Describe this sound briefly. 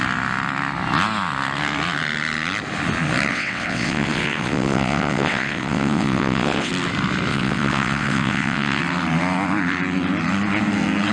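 MX2-class motocross bikes racing around the dirt track, their engines revving up and down as riders accelerate out of corners and over jumps.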